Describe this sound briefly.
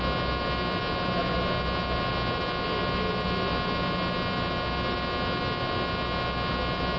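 Steady electrical hum with a buzzy edge, unchanging in level: mains hum on the recording.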